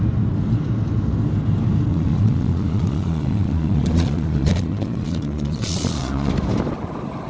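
Steady low rumble of engine and road noise heard inside a vehicle travelling at highway speed, easing slightly near the end, with a brief hiss about five and a half seconds in.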